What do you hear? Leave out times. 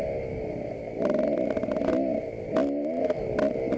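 Enduro dirt bike engine running under the rider, muffled, its pitch rising and falling over and over as the throttle is worked along a trail. Many short knocks and clatters from the bike going over rough ground run through it.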